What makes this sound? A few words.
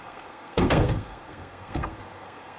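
camper shell hatch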